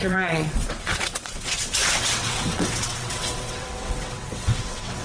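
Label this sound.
voice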